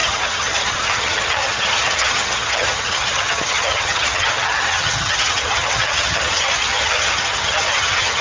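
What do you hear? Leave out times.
Steady rain in a thunderstorm: an even hiss with fine patter of drops.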